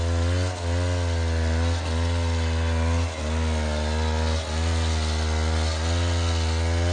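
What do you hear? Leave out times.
Petrol chainsaw running hard as it cuts lengthwise along a squared log, its engine note wavering up and down as the bar bites and eases in the wood, with a few brief dips.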